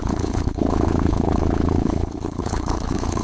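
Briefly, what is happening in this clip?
Domestic cat purring steadily while being brushed.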